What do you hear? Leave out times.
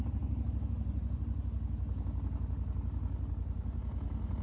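A duck boat's motor running steadily as the boat moves along a marsh channel: a low, even engine drone with a fast regular pulse.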